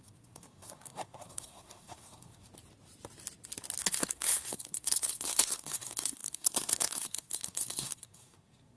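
Clear plastic packaging crinkling and tearing as it is unwrapped by hand: faint rustling at first, then dense loud crackling from about three and a half seconds in, stopping a little before the end.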